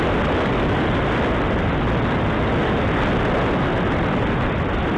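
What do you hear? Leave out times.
Loud, steady engine and rushing noise from a moving motor vehicle.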